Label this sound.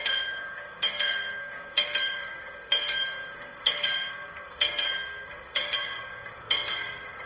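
crossing bell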